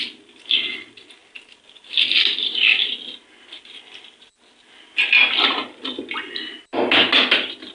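Hard-boiled egg shells being cracked by tapping and peeled off by hand: irregular crackling and rustling, with a quick run of sharp taps about seven seconds in. Tapping the shell all over lets it come away cleanly with its inner membrane.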